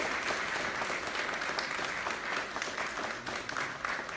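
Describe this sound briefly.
Audience applauding.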